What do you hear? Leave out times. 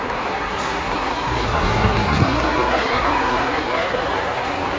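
Street traffic noise heard while walking along a city pavement.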